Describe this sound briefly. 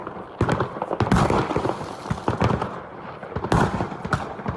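Fireworks going off.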